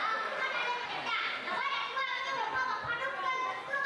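A young boy speaking continuously into a microphone, delivering a speech.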